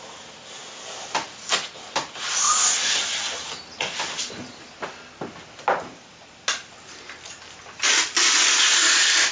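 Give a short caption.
Fiberglass-reinforced packing tape being pulled off the roll.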